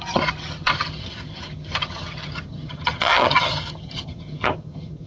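Engine-oil dipstick of a JCB backhoe loader being slid back into its tube: a few short metal scrapes and clicks, the longest and loudest scrape about three seconds in, with a sharp click shortly after.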